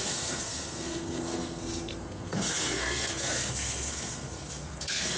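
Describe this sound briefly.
A long-handled metal tool scraping and dragging burning wood and embers across the floor of a wood-fired oven as the fire is split to both sides, with clinks and clatter. Several long scraping strokes, each starting sharply.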